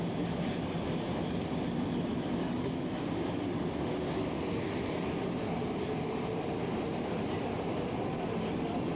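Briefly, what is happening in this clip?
Montreal Metro MR-63 rubber-tyred train running through a tunnel, heard from inside the car.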